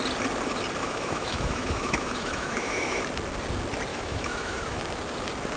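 Steady rushing wind and riding noise on the microphone of a camera mounted on a slowly moving motorcycle, with no clear engine note; a few faint short high chirps sit above it.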